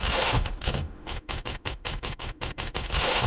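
Typewriter keys clacking in a quick, even run, with a longer sliding sound near the end.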